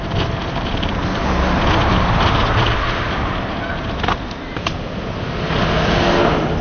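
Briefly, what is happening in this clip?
Road traffic: several cars pass one after another, each a swell of tyre and engine noise that rises and fades, over a steady low rumble of wind on the microphone.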